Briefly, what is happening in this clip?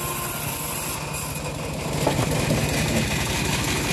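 Homemade bandsaw mill ripping dry acacia planks.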